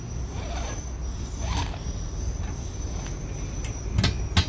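Steel ratchet buckle of a polyester tie-down strap being handled: faint rubbing of the webbing, then two sharp metallic clicks about a third of a second apart near the end as the ratchet is worked.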